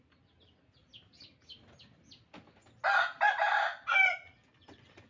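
A rooster crows once about three seconds in, a loud call lasting about a second and a half that ends on a falling glide.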